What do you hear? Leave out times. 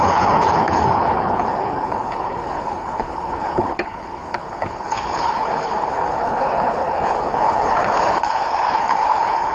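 Ice hockey rink ambience during play: skate blades scraping the ice and scattered sharp clicks of sticks and puck over a steady rink hum.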